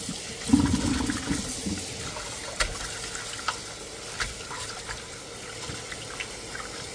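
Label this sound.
water tap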